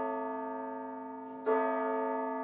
Rue de la Mairie, Douai, France - Douai - Carillon de l'hôtel de ville
Douai (Nord)
Carillon du beffroi de l'hôtel de ville
Ritournelles automatisées
5 June 2020, 14:00